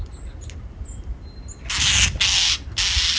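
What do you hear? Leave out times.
Northern mockingbirds giving harsh, raspy calls.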